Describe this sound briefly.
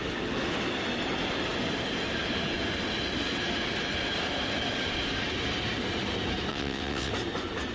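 Freight train of tank wagons rolling past: a steady rumble and hiss of steel wheels on rail.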